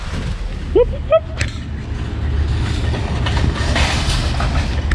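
Low steady rumble of a car driving slowly, heard through an open window. About a second in come two short pitched calls, the first rising.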